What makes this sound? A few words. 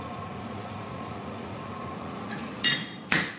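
hammer on anvil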